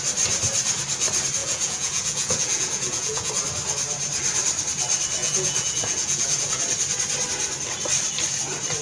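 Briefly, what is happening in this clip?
Hands kneading stiff wheat-flour dough in a steel plate: a rubbing, pressing sound with a few sharp knocks against the metal, over a steady high hiss.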